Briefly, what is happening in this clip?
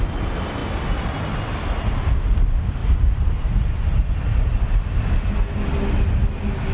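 Boeing 747-400's four General Electric CF6 turbofans in full reverse thrust on a wet runway.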